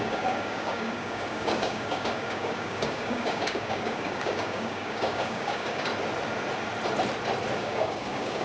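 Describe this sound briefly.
Steady running noise from inside a moving Kominato Railway diesel railcar, with the wheels clicking over rail joints.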